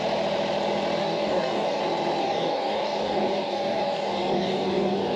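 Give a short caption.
Branson 2515H compact tractor's diesel engine running steadily as the front-loader bucket, fitted with a tooth bar, digs into hard red clay.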